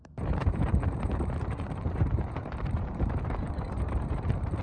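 Loud wind buffeting the phone's microphone, a rough rushing noise with a heavy low rumble that cuts in abruptly about half a second in.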